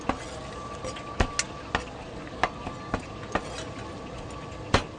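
Chinese cleaver chopping on a thick round wooden chopping board: about eight sharp, irregularly spaced knocks, with the loudest strike near the end, over a steady background hum.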